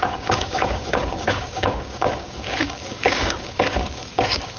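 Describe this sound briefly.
Chef's knife julienning a red bell pepper on a wooden cutting board.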